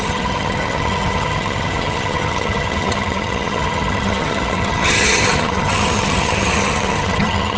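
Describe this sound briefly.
Small 10 rpm DC gear motor driving a camera slider's belt.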